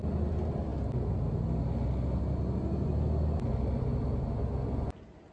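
City bus interior ride noise: a steady low engine-and-road rumble with a low drone in it. It cuts off suddenly about four and a half seconds in, leaving a much quieter background.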